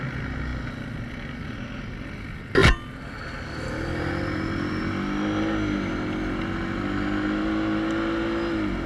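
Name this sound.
ATV engine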